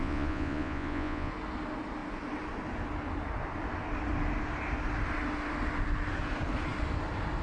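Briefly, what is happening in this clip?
Twin-engine jet airliner's engines running at low taxi thrust as it lines up for take-off: a steady hum with a constant tone over a low rumble.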